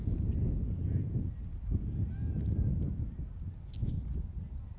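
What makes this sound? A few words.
voices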